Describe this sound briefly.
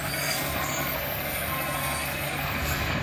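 Peterbilt 320 garbage truck with a Wayne Curbtender body running.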